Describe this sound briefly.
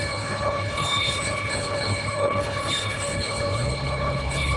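Pile-drilling rig and mini excavator running: a steady high hydraulic whine with several tones over the diesel engines.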